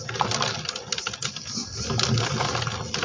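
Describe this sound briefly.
Dry pure-cement lumps being crushed and crumbled by hand, with irregular gritty crackling and many small clicks as pieces break and fall onto a plastic strainer.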